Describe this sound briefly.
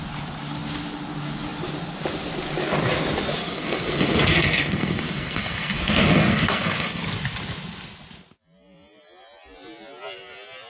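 E-mountain bike riding down a rooty forest trail: tyres rolling over dirt and roots, the bike rattling over bumps, with wind on the microphone rising and falling.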